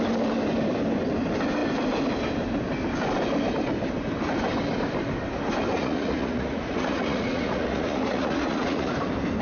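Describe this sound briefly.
Double-stack freight train rolling past, loud and steady, its wheels clacking on the rails in an irregular run of clicks.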